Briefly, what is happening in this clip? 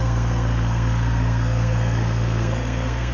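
Diesel engine of a small KATO hydraulic excavator running at a steady pitch while the machine digs and swings loads of soil, with a couple of faint knocks.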